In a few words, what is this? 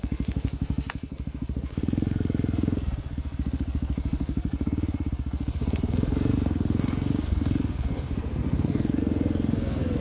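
dirt bike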